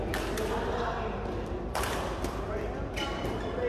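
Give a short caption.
Badminton rackets hitting a shuttlecock during a doubles rally.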